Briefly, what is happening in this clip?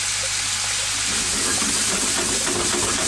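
Chicken skin and green peppers sizzling steadily in a frying pan.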